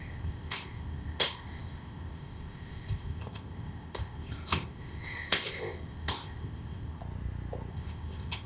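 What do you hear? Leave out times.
Plastic CDs clicking and scraping against each other as they are set onto a stack and straightened by hand: quiet, irregular sharp clicks, a few louder ones, over a low steady hum.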